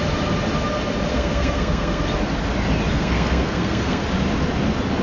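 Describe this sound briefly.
Articulated tram running past close by on a curved street track, its wheels rumbling on the rails.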